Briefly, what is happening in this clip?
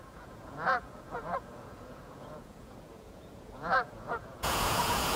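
Geese honking: a series of short, separate honks, some in quick pairs, over a very quiet background.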